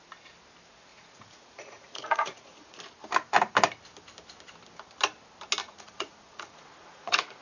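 Irregular light clicks and taps of small metal hand tools and screws against a chainsaw's plastic and metal housing as it is assembled, beginning about two seconds in.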